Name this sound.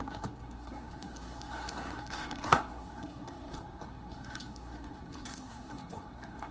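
paper wrapper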